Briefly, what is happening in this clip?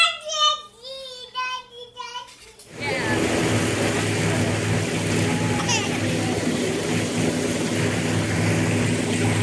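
Boat outboard motor running steadily at cruising speed.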